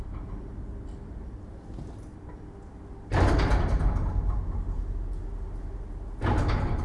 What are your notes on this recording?
In an abandoned coke plant, every landscape is extremely glaucous. Today its raining and theres a lot of wind. A semi-destroyed metallic door slams in the squall.